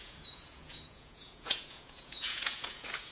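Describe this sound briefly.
An insect trilling steadily in the background, a rapid high-pitched pulsing.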